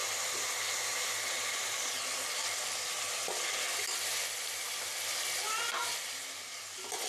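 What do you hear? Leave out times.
Small whole fish sizzling in oil and masala in a metal pot while a steel spoon stirs them, clinking and scraping against the pot.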